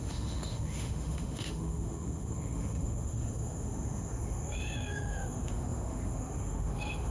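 Domestic cat meowing faintly twice: a longer meow falling in pitch about four and a half seconds in, and a short one near the end.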